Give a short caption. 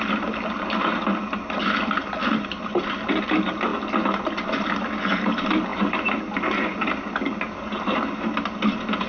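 Oysters and shells clattering and scraping as they are picked over by hand on a board in an oyster boat: many irregular clicks and knocks over a steady hiss.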